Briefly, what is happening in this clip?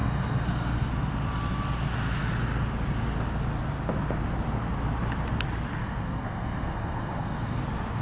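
Low, steady engine rumble from a distant motor vehicle, slowly fading away.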